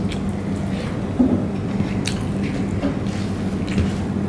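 Rice and curry being mixed and squeezed by hand on a steel plate: soft wet squishing with scattered light clicks.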